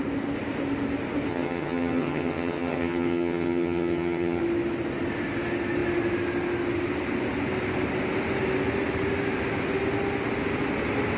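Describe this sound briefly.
EP09 electric locomotive accelerating away with a passenger train.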